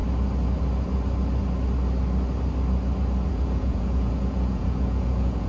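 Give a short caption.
Steady low engine hum from inside the cabin of a 2017 Gillig BRT 40-ft transit bus, idling while stopped.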